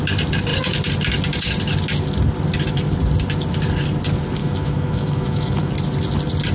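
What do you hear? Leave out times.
A dangling feather cat toy being batted and pulled by cats, making irregular light jingling clicks, clustered at times, over a faint steady hum.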